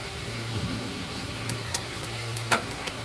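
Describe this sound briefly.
Scattered sharp metallic clicks and clinks of hand tools on bolts while an automatic transmission is being bolted in under a lifted vehicle, over a steady low hum.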